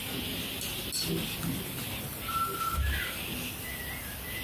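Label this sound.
whistling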